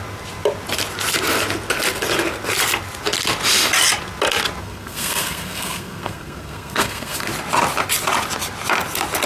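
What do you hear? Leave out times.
A phone and its cardboard box being handled.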